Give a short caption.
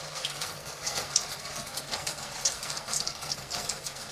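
Engine coolant pouring from a Porsche 944's engine-block drain hole and splashing into a metal catch pan.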